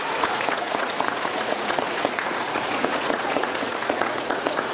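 A large audience of schoolchildren clapping: dense, steady applause.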